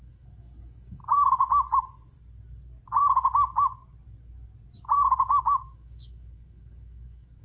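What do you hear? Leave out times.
Zebra dove calling.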